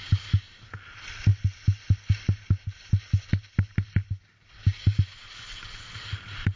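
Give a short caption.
Skis chattering and scraping on hard-packed snow during a descent: rapid trains of short low knocks with a scraping hiss that swells and fades.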